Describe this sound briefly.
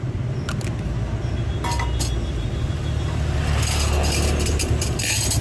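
Light clinks and a short clatter of a spoon and a squeeze bottle against a glass measuring jug as coffee and milk are mixed. Under them.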